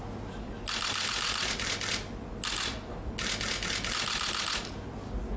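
Repeated bursts of rapid clicking, about five of them, the longest lasting about a second and a half, with a low hum between them.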